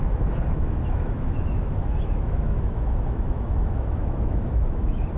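Steady low outdoor background rumble, with short high bird chirps scattered through it.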